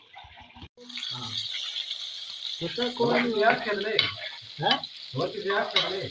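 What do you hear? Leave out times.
Rohu fish pieces deep-frying in hot oil in an iron pan.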